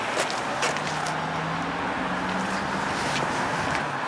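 Steady outdoor vehicle hum with a faint low drone, broken by a few light taps and clicks.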